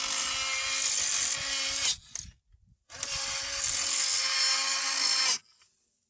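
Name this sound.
coop door motor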